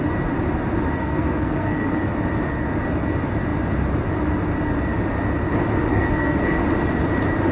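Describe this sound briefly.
Steady rumbling background noise with a faint, even hum and no distinct knocks or footfalls.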